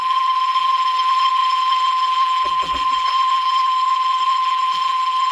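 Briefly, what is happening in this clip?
NOAA Weather Radio's 1050 Hz warning alarm tone played through a Midland weather alert radio's speaker: one loud, steady, unbroken tone. It signals that a warning broadcast, here a flood warning, is about to follow.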